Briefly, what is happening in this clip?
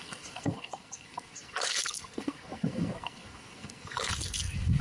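Wooden canoe being paddled.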